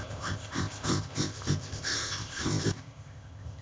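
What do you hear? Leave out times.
Pencil scratching across textured Arches cold-press watercolor paper in quick, light sketching strokes.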